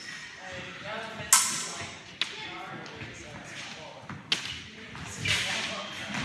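Fencers' feet thudding on a wooden floor during an épée bout, with a few sharp clicks of the blades striking, about one, two and four seconds in. The sound echoes in a large hall.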